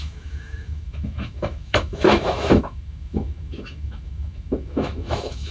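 CD cases being handled and sorted through: a run of small plastic clicks, knocks and rustles, with one louder clack about two seconds in, over a low steady hum.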